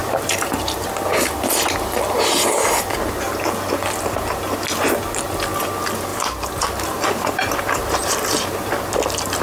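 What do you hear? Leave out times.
Close-miked chewing and biting of spicy meatball soup with beef rib and fried tofu, with wet mouth sounds and the clicks of a wooden fork and spoon on a ceramic plate.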